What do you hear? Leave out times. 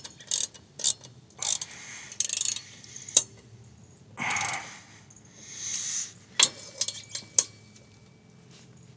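Socket ratchet wrench clicking in runs as the bolts holding a go-kart's rear-axle sprocket to its hub are tightened, with knocks and clinks of the metal parts being handled.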